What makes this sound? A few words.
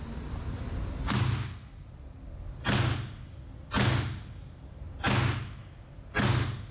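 handgun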